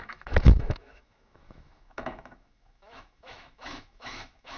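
Plastic body panel of a snowmobile being pushed onto its fastener by hand, with one heavy thump about half a second in. Then comes a steady run of rasping, rubbing strokes, about three a second.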